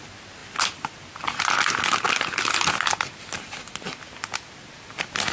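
Clear plastic sticker packaging crinkling and crackling as it is handled. There is a sharp click about half a second in, a longer stretch of crinkling in the middle, and scattered crackles near the end.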